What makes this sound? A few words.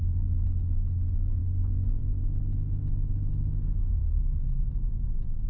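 car engine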